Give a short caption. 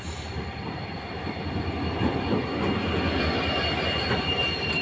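WDG4D diesel-electric locomotive running as it hauls a passenger train slowly into the station.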